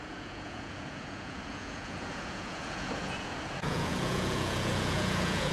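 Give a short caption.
Street traffic noise.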